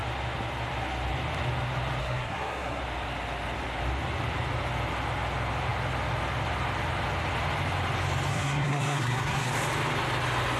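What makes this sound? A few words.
diesel train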